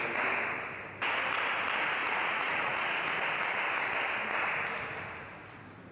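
Crowd of spectators applauding, a dense patter of many hands clapping that fades out over the last couple of seconds.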